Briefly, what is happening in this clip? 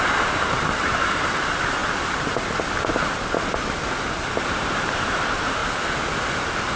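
Sea water washing and sloshing among rocks at the shoreline as a steady rushing hiss, with scattered sharp taps and knocks.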